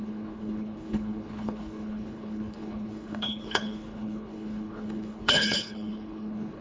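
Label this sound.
impact wrench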